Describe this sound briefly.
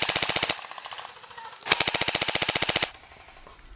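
Airsoft rifles firing on full auto.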